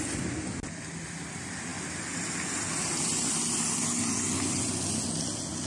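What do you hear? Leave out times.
Two cars pass one after the other on a wet road, each rising and fading with engine note and the hiss of tyres on wet asphalt: the first.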